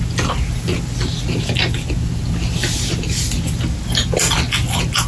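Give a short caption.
Close-miked eating sounds of a lettuce-wrapped chicken sandwich being bitten and chewed: crisp lettuce crunches and wet mouth smacks.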